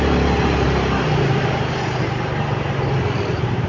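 Ride on a motorcycle in city traffic: a steady engine drone with wind and road noise on the microphone and other vehicles going by. A strong low engine hum drops away about a second in.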